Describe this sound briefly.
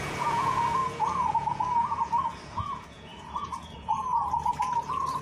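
Zebra doves (perkutut) cooing: a steady run of short, wavering trilled coos, one phrase after another. Underneath is a low rumble of passing road traffic.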